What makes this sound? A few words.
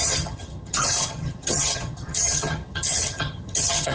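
ratchet wrench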